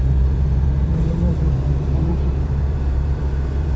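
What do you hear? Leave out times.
Car engine and tyre noise heard from inside the cabin while driving: a steady low drone.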